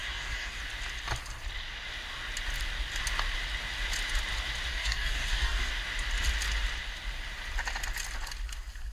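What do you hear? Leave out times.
Downhill mountain bike running fast down a loose gravel trail, heard from a helmet-mounted camera: heavy wind buffeting on the microphone over the tyres' rolling noise, with scattered clicks and rattles from stones and the bike.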